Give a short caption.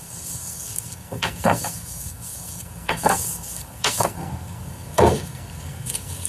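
Kitchen handling sounds: a scattered run of sharp clicks, taps and knocks as jars and utensils are picked up and set down on a counter.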